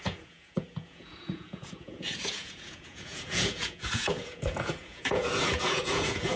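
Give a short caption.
Black cardstock being handled and rubbed.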